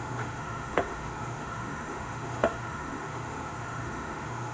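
KitchenAid stand mixer running with a steady hum while shredded carrots are tipped from a glass measuring cup into its steel bowl; two sharp taps, about a second and a half apart, as the cup knocks against the bowl.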